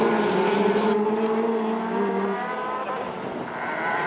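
Several autocross race car engines running hard together, their pitch climbing and dropping as the cars accelerate through the bends.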